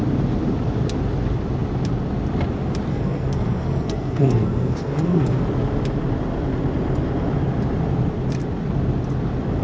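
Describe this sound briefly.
Steady low engine and road rumble heard from inside a moving car's cabin in city traffic.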